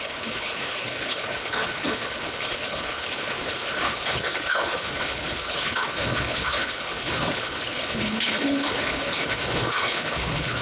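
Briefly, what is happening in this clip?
Two pans on the stove, a tomato sauce with gurnard and cuttlefish and a fish broth, sizzling and simmering with a steady hiss. Scattered clinks and knocks of utensils against pots and dishes come throughout.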